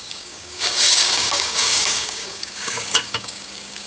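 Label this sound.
knocks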